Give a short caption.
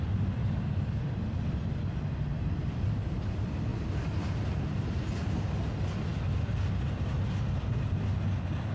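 Double-stack intermodal freight train rolling past: a steady, loud rumble of well cars and their wheels on the rails.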